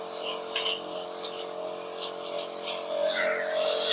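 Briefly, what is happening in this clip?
A crop sprayer's wand misting the plants.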